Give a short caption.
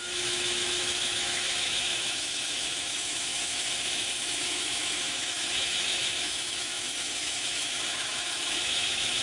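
Belt grinder running steadily, its abrasive belt sanding a hickory hatchet handle down to shape.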